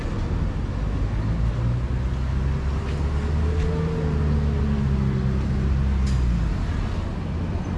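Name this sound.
traffic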